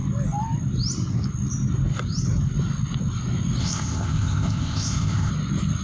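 Outdoor woodland ambience: a bird gives short, high, rising chirps about once a second over a steady high insect tone, with a constant low rumble underneath.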